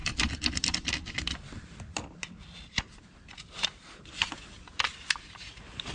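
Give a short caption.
Hard plastic switch panel being handled by hand.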